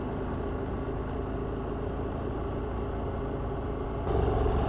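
KTM adventure motorcycle engine running as the bike rides slowly along a sandy track; the sound steps up louder about four seconds in.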